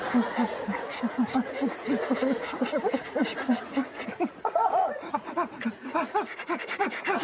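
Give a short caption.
Several people snickering and chuckling, many short laughs overlapping.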